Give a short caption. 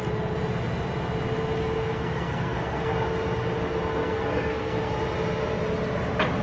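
Heavy diesel truck engine running at low speed as the rig hauling the furnace creeps closer, growing steadily louder.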